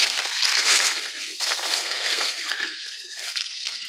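Dry corn leaves and undergrowth rustling and crackling as someone pushes through a dense corn patch. The rustle is loudest at first and dies down over the last second or so.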